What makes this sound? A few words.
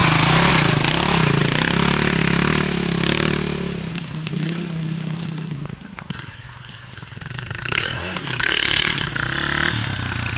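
motorcycle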